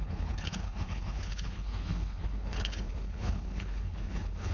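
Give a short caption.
Steady low engine rumble, with scattered light ticks and taps over it.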